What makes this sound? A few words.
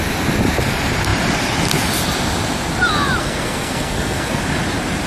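surf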